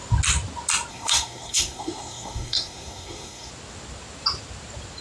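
A person eating: faint, sharp mouth clicks and lip smacks, four quick ones in the first two seconds, then a few sparser ones.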